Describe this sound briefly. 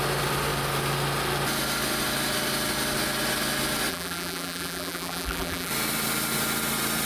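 A portable bandsaw mill's gas engine runs steadily under load while the band blade saws along a log, with a dense cutting hiss over the engine.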